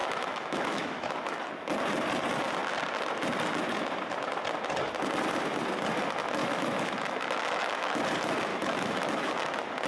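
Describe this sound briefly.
Aerial fireworks display: a dense, unbroken barrage of bangs and crackling from shells bursting overhead.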